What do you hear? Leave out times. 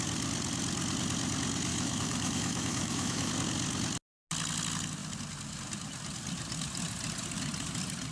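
A B-25 Mitchell bomber's Wright R-2600 radial engines running steadily at ground idle.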